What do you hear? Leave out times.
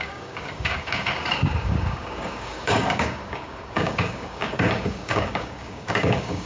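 Metal clutch parts of a scooter's Malossi clutch clicking, knocking and scraping as they are fitted together by hand.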